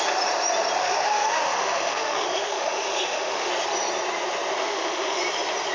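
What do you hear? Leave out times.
Walking dragline working.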